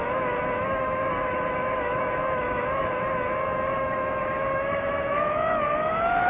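DJI FPV quadcopter's motors and propellers whining steadily, the pitch climbing and wavering over the last second or two.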